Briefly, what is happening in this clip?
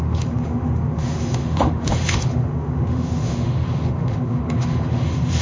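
Pages of a softcover photobook being turned by hand.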